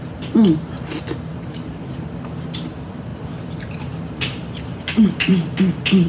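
Close-up eating sounds of boiled shrimp and crawfish: wet chewing, lip smacks and sharp clicks. A short hummed 'mm' comes near the start, and a quick run of five hummed 'mm's about five seconds in.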